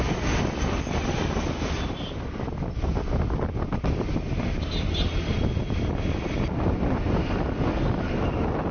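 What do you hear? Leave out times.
Street traffic noise picked up from a moving vehicle: a loud, steady rumble of engines and road, with wind buffeting the microphone.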